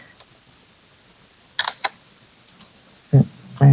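A few faint, sharp clicks of a computer being worked, spaced irregularly around the middle, then two short, duller low sounds near the end.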